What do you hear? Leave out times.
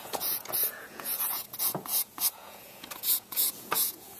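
Pencil scratching on paper in quick repeated strokes, heard close up, coming in runs with short pauses between them.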